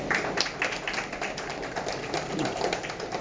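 Applause from a small group of people: many quick hand claps overlapping.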